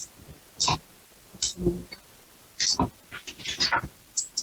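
Irregular faint clicks from a computer being operated, some single and some in quick little clusters, as a slide show is started.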